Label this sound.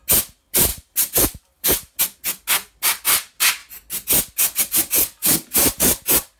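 air blow gun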